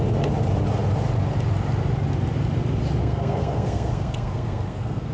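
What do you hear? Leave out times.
A passing motor vehicle's engine.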